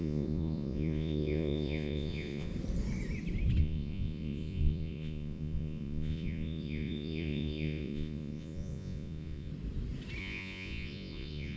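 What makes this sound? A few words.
bird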